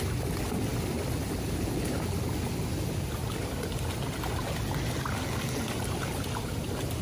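Hot tub jets churning the water in a steady bubbling rush, with small splashes from feet kicking in it.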